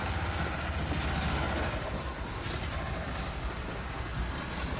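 Small utility vehicle's engine running as it drives away, its low hum fading about two seconds in.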